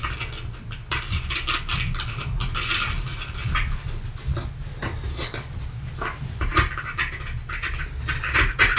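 A wooden toothpick scraping and poking around the center hole of a Ritz cracker to widen it: faint, irregular scratchy clicks.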